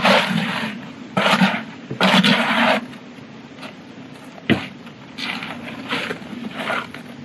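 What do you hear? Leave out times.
A bucket scraping and scooping wet concrete in a steel wheelbarrow: three loud rough scrapes, a single sharp knock against the barrow.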